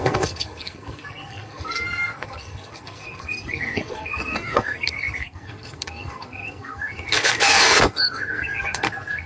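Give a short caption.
Small birds chirping in short, repeated calls.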